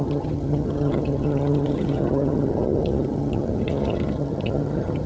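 Steady low rumble on the microphone, with a light click just after the start and another near the end.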